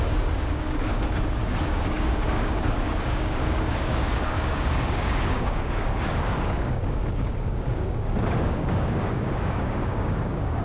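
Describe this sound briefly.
A vehicle on the move.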